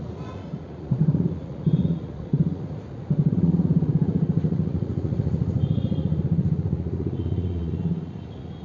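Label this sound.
background noise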